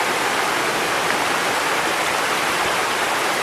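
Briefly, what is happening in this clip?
Shallow stream rushing over rocks, a steady unbroken water noise.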